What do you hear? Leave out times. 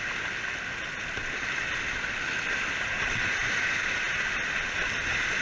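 Fast whitewater rushing steadily past a kayak running a rapid on a river in spate, with a few short low thumps and splashes of water hitting the boat.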